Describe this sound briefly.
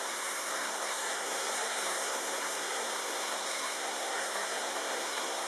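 Steady rush of water from a mountain waterfall and rocky stream.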